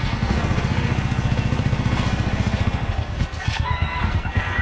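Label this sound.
motorcycle engine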